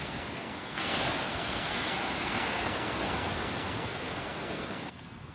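Sea surf: waves breaking and washing ashore in a steady rush of water. The sound turns abruptly brighter and hissier about half a second in, then drops back to a duller wash near the end.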